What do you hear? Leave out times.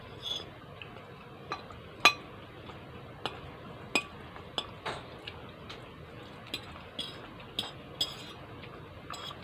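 A metal fork clinking and scraping against a plate while eating spaghetti, in scattered sharp clinks at irregular intervals, a few of them louder.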